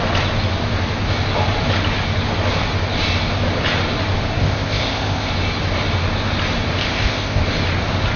Jiaxing Park, Da’an Dist., Taipei City - Sound of the construction site
Sound from construction site, Traffic Sound, in the park
30 July 2015, ~17:00